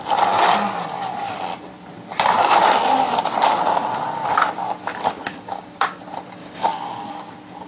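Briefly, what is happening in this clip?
Plastic toy truck pushed back and forth by hand on a hard floor.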